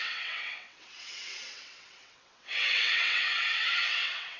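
A woman breathing slowly and audibly, each breath a soft rush of air. The loudest breath starts about two and a half seconds in and lasts about two seconds.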